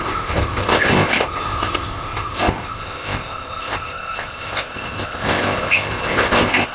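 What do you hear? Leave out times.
Rustling of a woven plastic sack being pulled off old metal standing fans, with scattered knocks as the fans are handled.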